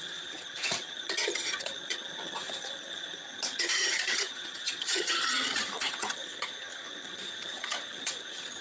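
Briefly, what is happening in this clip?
Metal utensils clinking and scraping against aluminium cooking pots.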